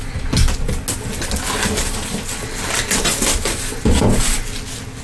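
Hands opening a cardboard trading-card box: rustling, light tearing and scraping as the wrap and lid are worked off, with a dull thump about four seconds in.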